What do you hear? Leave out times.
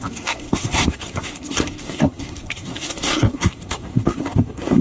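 Hands opening a cardboard shipping box: irregular crackles, rips and rustles of cardboard flaps and plastic wrapping being pulled apart, coming in clusters.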